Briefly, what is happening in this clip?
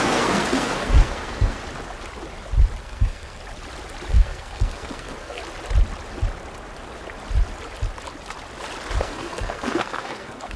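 Small waves sloshing and lapping at the sea surface right at the camera.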